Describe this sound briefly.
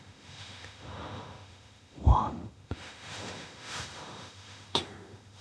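Soft whispering close beside the microphone, a whispered hearing test.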